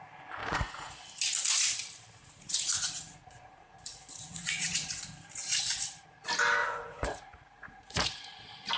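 Fresh lemongrass stalks being snapped and torn apart by hand, about five short tearing rasps, then dropped into a stainless-steel pot of water, with a few sharp knocks against the pot.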